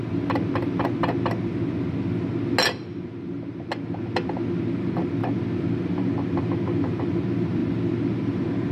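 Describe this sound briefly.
Metalworking machine tool running with a steady hum.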